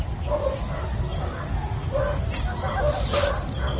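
Chickens clucking in short, repeated calls about twice a second, over a low steady rumble, with a brief hiss about three seconds in.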